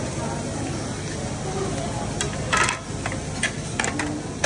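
Food sizzling steadily on a teppanyaki steel griddle, with several sharp clacks of a metal spatula striking the plate, a cluster of them a little past halfway and more near the end.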